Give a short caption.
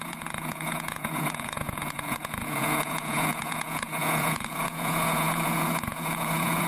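Suzuki Hayabusa's inline-four engine running at track speed, its note rising and falling a few times with the throttle, under heavy wind buffeting on the microphone.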